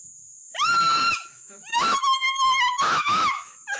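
A person shrieking in fright: three loud, high-pitched screams about a second apart.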